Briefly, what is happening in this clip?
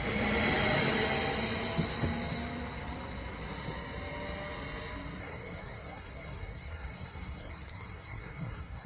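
Stadler FLIRT electric multiple unit pulling away, its traction motors whining in several rising tones as it accelerates.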